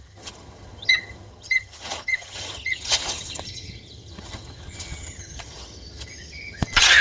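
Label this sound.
forest ambience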